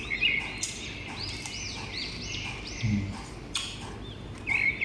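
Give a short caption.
Close chewing of crisp, unripe green mango slices, with many short wet mouth clicks and crunches. A small bird twitters in quick chirping bursts several times.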